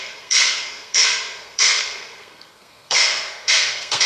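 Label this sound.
hammer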